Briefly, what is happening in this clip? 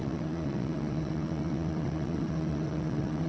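Steady electric machine hum from a powered-up TOS Hulín SKQ12 NC vertical turret lathe, made of several constant tones over an even rumble, with no change in pitch or level.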